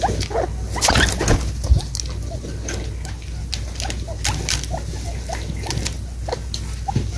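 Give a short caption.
Natal spurfowl feeding: soft, irregular pecking taps and scratching on the wooden stump, seed bottle and dry leaves.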